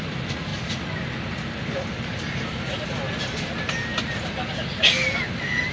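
Indistinct voices of a small group of people talking over a steady low rumble, with a brief high-pitched squeal about five seconds in.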